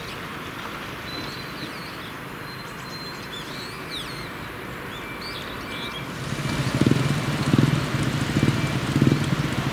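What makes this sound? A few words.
vehicle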